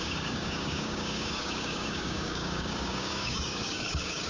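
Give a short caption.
Go-kart engine running hard, heard from on board, its pitch rising and falling again and again as the kart accelerates out of corners and backs off into them.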